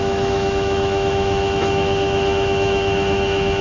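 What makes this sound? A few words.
receipt printer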